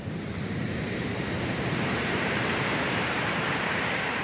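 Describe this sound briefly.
CRRC high-speed electric train passing at speed.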